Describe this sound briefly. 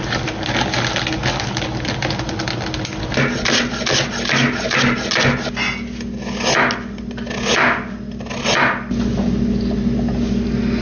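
Kitchen food-prep knocks and taps on a wooden cutting board, including a plastic plunger flower cutter pressed through carrot slices, over a steady low hum.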